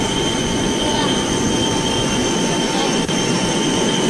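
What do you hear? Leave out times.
Jet aircraft turbine running: a loud, steady rush with a high, steady whine over it.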